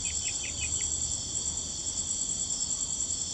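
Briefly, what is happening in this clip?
Steady high-pitched chorus of crickets.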